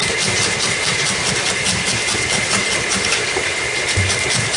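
Felting needle stabbing repeatedly into wool over a burlap-covered pad: faint, quick ticks, about four a second.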